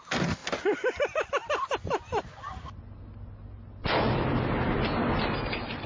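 A person's voice in a quick run of short, rising-and-falling cries. After a brief lull, a steady rushing noise starts abruptly about four seconds in.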